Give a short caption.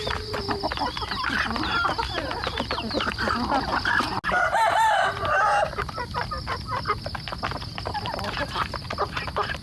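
A flock of young chickens and roosters clucking as they peck feed, beaks rapidly clicking against plastic feed trays.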